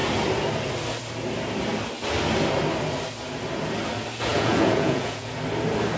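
Carpet-cleaning extraction wand sucking air and water through its hose, the rush swelling with each stroke about every two seconds, over a steady low hum.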